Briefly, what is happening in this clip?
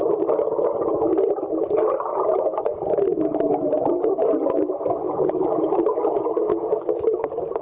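Loud, muffled underwater sound of children swimming in a pool: a steady gurgling wash of water movement and bubbles picked up by a camera under the water.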